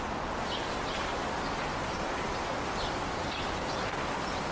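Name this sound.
footsteps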